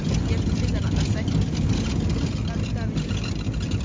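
Steady low rumble of a car on the road, heard from inside the cabin, with a woman's voice talking faintly over it.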